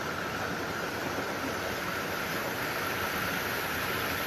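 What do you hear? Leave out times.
Small forest waterfall and stream rushing steadily over rocks.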